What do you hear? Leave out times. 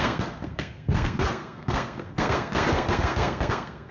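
Strings of traditional explosive firecrackers going off: dense, rapid crackling that comes in surges, broken by several brief lulls.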